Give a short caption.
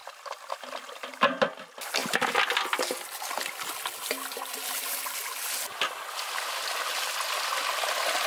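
Water gushing from a hose pipe into a large steel pot of raw mutton pieces and splashing over the meat as it is washed by hand.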